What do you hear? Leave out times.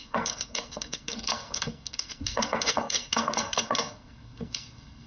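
Garlic cloves being crushed in a hand garlic press: repeated bursts of rapid crackling clicks as the press is squeezed again and again, with short pauses between squeezes.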